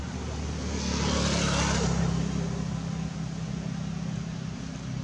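Steady low motor-vehicle engine hum, with a swell of engine and road noise that rises to a peak about one and a half seconds in and fades by about three seconds, as a vehicle passes.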